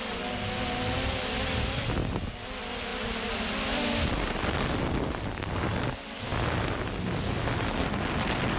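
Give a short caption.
Walkera Tali H500 hexacopter's electric motors and propellers buzzing in flight, heard from the camera mounted on it, under heavy wind rush on the microphone. The motor hum wavers up and down in pitch as the drone manoeuvres.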